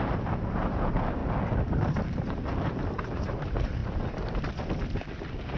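Mountain bike riding fast down a rocky dirt trail: wind rushing over the microphone, with the crunch of tyres on loose stones and frequent knocks and rattles from the bike.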